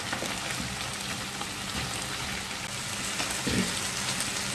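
Chicken breast pieces frying in butter in a pan: a steady sizzling hiss with fine crackles.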